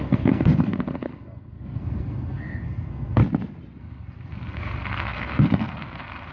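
Aerial fireworks shells bursting. A quick run of crackling pops comes first, then two single loud bangs about two seconds apart, the second one followed by a spreading crackle.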